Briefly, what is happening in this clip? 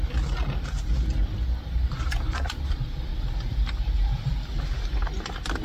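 Steady low rumble inside a car, with scattered short clicks and taps of a plastic fork against a foam takeout container during eating.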